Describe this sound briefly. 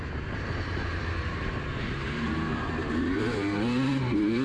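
Honda CR250R two-stroke single-cylinder engine heard from on board while it is ridden hard. The pitch climbs and drops over and over as the rider works the throttle through the gears, over a steady rush of noise.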